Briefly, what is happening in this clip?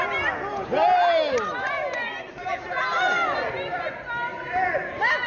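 Ringside crowd chatter: many voices talking and calling out at once, none clearly singled out.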